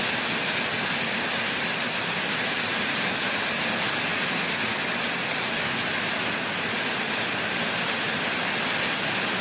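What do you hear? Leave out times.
Heavy rain pouring down on trees and foliage, a dense, steady hiss that holds level throughout.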